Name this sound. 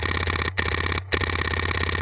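paintball gun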